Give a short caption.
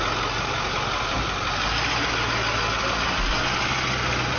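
Heavy-duty diesel truck engine idling steadily.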